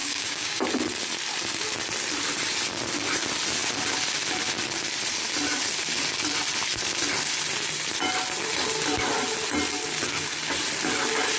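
Chopped onions and curry leaves sizzling in hot oil in a kadai, a steady frying hiss, as a spoon stirs them with a few knocks against the pan.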